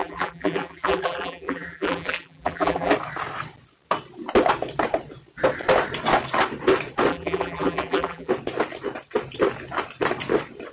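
Close-miked mouth sounds: a rapid, dense run of wet clicks, smacks and crackles from lips and saliva, pausing briefly about three seconds in.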